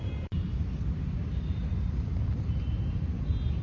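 Steady low rumble of city road traffic outdoors, with a few faint thin high tones above it; the sound drops out briefly about half a second in.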